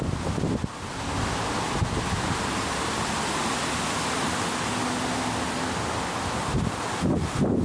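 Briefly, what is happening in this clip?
Wind blowing across the microphone: a steady rush with irregular low buffeting thumps in gusts through most of the clip.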